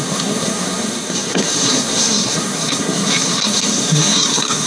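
Motorcycle fork parts (the fork spring and the fork leg) being handled and set down on a table: a single knock about one and a half seconds in, then a run of light clicks and ticks, and a louder knock at the very end.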